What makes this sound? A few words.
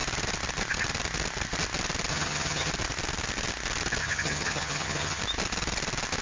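ambient noise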